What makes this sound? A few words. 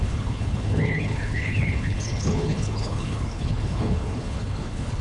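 knocking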